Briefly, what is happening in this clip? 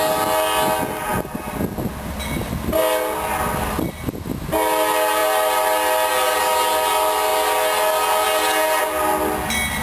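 Freight train rolling past with a steady rumble of locomotives and tank cars.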